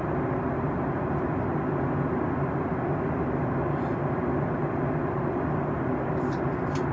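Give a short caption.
Steady rush of airflow and jet engine noise inside a Boeing 737 MAX 8 in flight, with a constant low hum under it.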